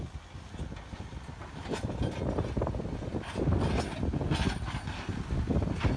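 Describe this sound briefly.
JCB 3CX backhoe loader's diesel engine running under load as the machine drives and grades the floor of a foundation pit, with repeated knocks and clanks.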